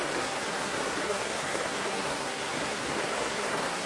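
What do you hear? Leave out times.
Small waterfall pouring onto rocks and into its plunge pool: a steady, even rush of falling and splashing water.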